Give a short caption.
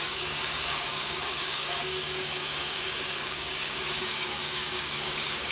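A few scattered light knocks and taps of wooden handle pieces and steel blade being handled.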